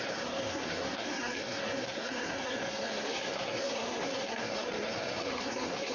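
Aquarium pump running, with water trickling and bubbling steadily over a faint steady hum and a few light ticks.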